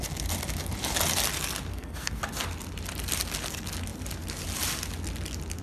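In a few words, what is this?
plastic bag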